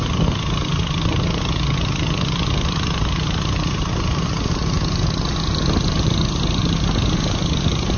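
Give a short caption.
Motorboat engine running steadily under way, with the wash of the boat's wake and a continuous hiss of water.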